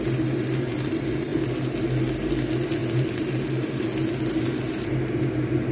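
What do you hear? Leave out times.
Kitchen extractor fan running with a steady, even whir and hum over a stovetop pan of fried rice, with a few faint clicks of the spatula in the pan.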